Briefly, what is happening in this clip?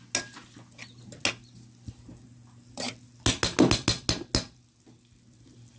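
Metal spoon stirring and scraping browned meat in a metal wok: irregular clinks and scrapes against the pan.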